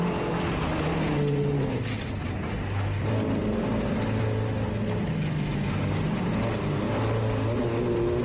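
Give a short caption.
Race car engine heard from onboard, its revs rising and falling again and again as the driver accelerates and lifts, over a steady rumble of road and tyre noise.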